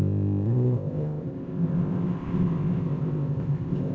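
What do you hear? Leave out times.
Lotus Elise S220's supercharged 1.8-litre four-cylinder engine, fitted with a Lotus Stage 3 exhaust, heard from inside the cabin while lapping a track.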